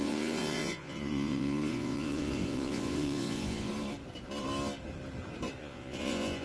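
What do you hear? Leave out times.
Off-road dirt bike engine under way, its revs climbing and falling again and again as the throttle opens and closes, with a few sudden drops in pitch.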